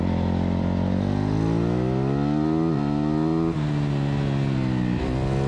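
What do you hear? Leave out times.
Onboard sound of a 450cc single-cylinder four-stroke supermoto race bike at racing pace: the engine revs climb in steps through gear changes on the straights and drop back under braking into corners, over and over, with wind rush.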